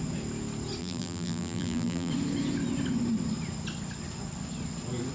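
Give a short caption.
Steady high-pitched buzzing of insects, with scattered bird chirps and low, drawn-out wavering calls that come and go.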